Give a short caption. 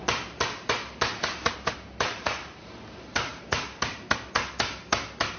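Metal meat mallet pounding a raw chicken breast on a plastic cutting board.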